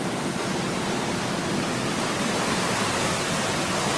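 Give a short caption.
Ferry's wake churning and rushing steadily behind the stern, with the steady low hum of the ship's engines underneath.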